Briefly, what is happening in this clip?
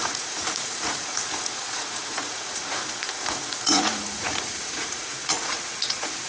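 Makhana (fox nuts) sizzling as they fry in ghee in a steel kadhai while a steel slotted spoon stirs them.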